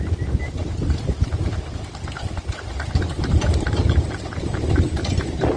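Hooves of a pair of miniature horses trotting on pavement, a quick run of clip-clops over a low rumble, getting louder near the end as the team passes close.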